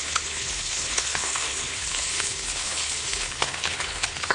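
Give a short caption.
Strips of Spam frying in a little oil in a nonstick pan: a steady sizzle with scattered pops and crackles.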